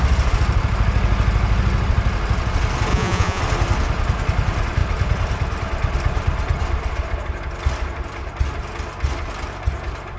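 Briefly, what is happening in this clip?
Wheel Horse 416 garden tractor's engine running just after starting, being run to warm the oil before an oil change.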